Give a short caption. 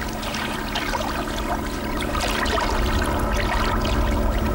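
Small waves lapping and trickling at a shoreline.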